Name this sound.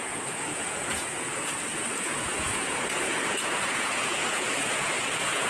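stream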